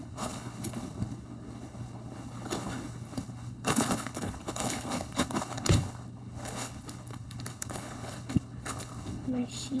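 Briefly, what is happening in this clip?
Plastic bags and clothes crinkling and rustling as they are handled and packed. Two sharp knocks stand out.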